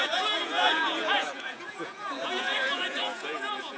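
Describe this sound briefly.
Several people talking at once: overlapping voices.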